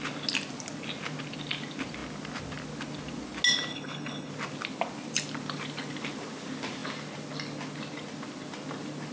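Close-up chewing of rice and vegetable curry: soft, moist mouth sounds and small crackles. A little under three and a half seconds in, a single sharp clink of cutlery on the plate rings briefly. A low steady hum runs underneath.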